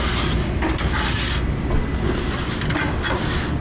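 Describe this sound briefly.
Metal access panel and ladder being handled: scattered light metallic clicks and knocks with a few short rustling scrapes, over a steady low background hum.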